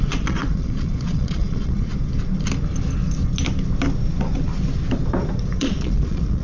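Scattered light clicks and taps of small metal parts being handled: a screwdriver, screws and a steel grinder burr picked up and set down while the burr is unscrewed from its holder, the loudest tap about five and a half seconds in, over a steady low hum.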